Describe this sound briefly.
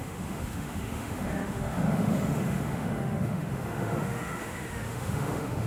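Wind buffeting the microphone in an uneven low rumble, over small choppy waves lapping at the shore.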